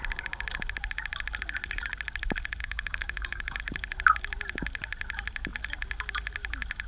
Kirkilai, Lithuania, karst lake underwater
hydrophones in the one of karst lakes of Birzai area
23 August 2015, ~16:00